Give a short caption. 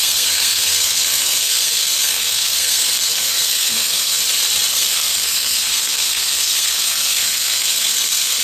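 Cod fillets sizzling steadily as they pan-fry in hot oil in a nonstick frying pan.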